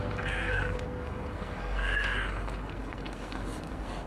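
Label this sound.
cat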